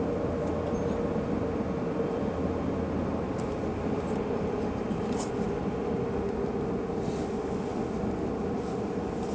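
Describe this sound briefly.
Steady engine and road noise heard inside a vehicle driving along a highway, with a constant low hum and a steady droning tone.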